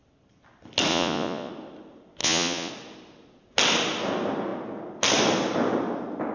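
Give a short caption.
A strap lashed hard against the floor over and over.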